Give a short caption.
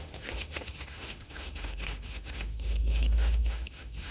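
Gloved hands scrubbing shampoo through wet hair at a salon basin, a dense irregular run of rubbing and squishing strokes.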